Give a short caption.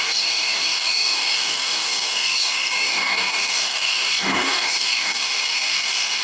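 Benchtop bandsaw running and cutting through a block of tupelo wood, splitting it lengthwise into two halves.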